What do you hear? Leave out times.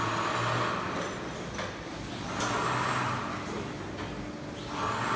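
Grain and nut weighing and vacuum packing machine running through its cycle.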